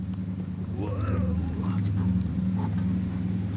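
Ford Raptor's 6.2-litre V8 idling steadily through its stock exhaust with a resonator-delete pipe.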